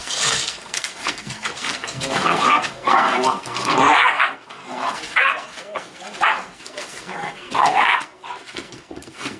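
Great Dane puppies barking during rough play: a string of short barks, with the loudest outbursts near the middle and toward the end.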